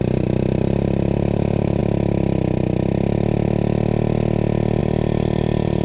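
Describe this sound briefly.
An engine running steadily.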